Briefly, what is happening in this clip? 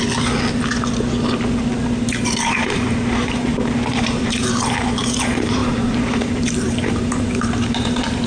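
Close-up crunching and chewing of humidifier frost chunks in the mouth: irregular crisp, crackly crunches.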